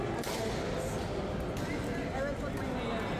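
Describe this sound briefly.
Badminton rackets striking a shuttlecock in a rally.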